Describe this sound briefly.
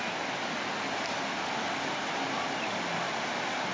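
Steady rushing wash of sea surf, with a faint low engine hum underneath from the boat towing a banana boat.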